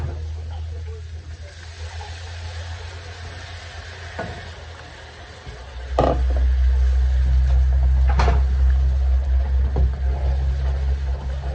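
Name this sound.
frying pan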